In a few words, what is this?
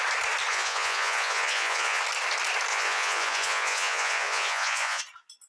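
applause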